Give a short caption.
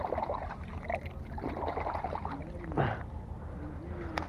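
Water splashing and dribbling in two short spells, with a couple of sharp clicks and knocks from handling a wet plastic toy just pulled out of the canal.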